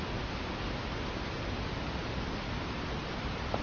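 Steady background hiss with no other sound, and a single faint tick shortly before the end.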